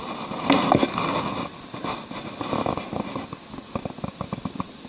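Baitcasting reel during a cast: two sharp clicks, then a whirr from the spinning spool as line pays out for a couple of seconds. Near the end comes a run of light even ticks, about six a second.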